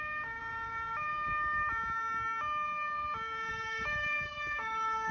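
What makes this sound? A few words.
ambulance siren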